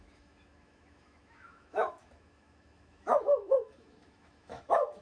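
A small spaniel-type dog barking in short, sharp barks: one bark about two seconds in, a quick run of three, then two more near the end.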